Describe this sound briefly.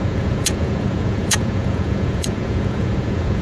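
Scissors snipping through a soft thermal pad.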